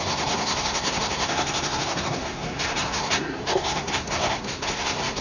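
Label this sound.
pencil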